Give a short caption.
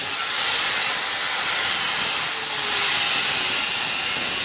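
Small electric drill boring holes in coconut shell. A brief run that winds down and a few knocks.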